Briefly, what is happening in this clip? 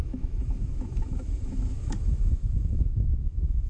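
Wind buffeting the microphone in a low, uneven rumble. Over it come scattered small clicks and taps from a screwdriver and wire terminals being worked at a terminal block.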